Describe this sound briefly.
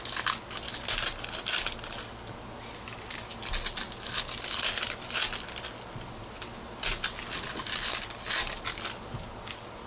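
Panini Mosaic hobby card packs being torn open and handled: plastic wrappers crinkling and tearing in scattered short crackles and rustles, with a couple of brief lulls.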